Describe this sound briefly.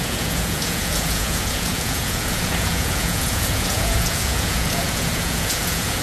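Steady rain falling in a thunderstorm, with scattered drops ticking on nearby surfaces. A faint low steady hum runs underneath.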